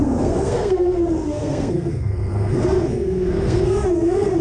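FPV race quadcopter's motors and propellers whining, pitch sweeping up and down constantly with throttle. The whine drops low about two seconds in, then climbs sharply back, over a low rumble.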